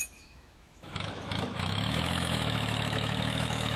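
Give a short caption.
Small engine of a DIY mini tractor running.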